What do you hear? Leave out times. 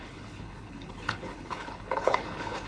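Small cardboard box and paper inserts being handled: scattered rustles, scrapes and light taps, with a few sharper knocks.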